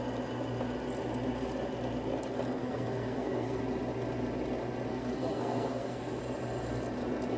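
Small machine spindle motor running with a steady hum while a drill bit bores into an aluminium fixture plate.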